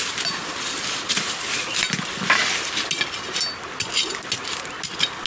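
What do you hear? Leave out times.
Steady rush of a shallow, rocky stream, with a few faint clicks.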